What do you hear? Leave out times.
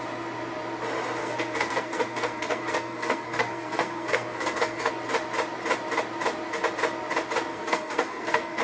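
Pen plotter drawing a grid: its motors whine steadily as the pen and paper move, with sharp clicks of the pen lifting and dropping.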